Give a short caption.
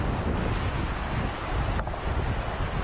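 Fast-flowing river water rushing steadily, with wind buffeting the microphone.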